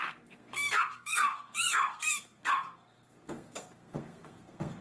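A small Chihuahua-type dog yapping, about five short high-pitched barks in quick succession over the first three seconds, then a few faint taps.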